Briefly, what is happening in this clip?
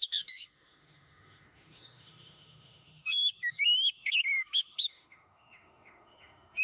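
Caged Oriental magpie-robin (kacer) singing in full voice.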